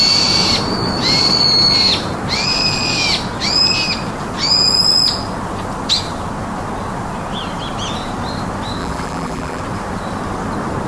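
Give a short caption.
Bird calls.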